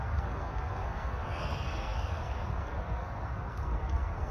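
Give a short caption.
Shallow stream running: a steady rush of flowing water.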